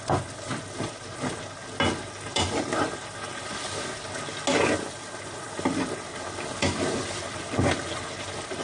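Wooden spatula stirring chicken and vegetables in a nonstick pan, knocking and scraping against the pan at irregular moments about once a second, over a faint steady sizzle of frying.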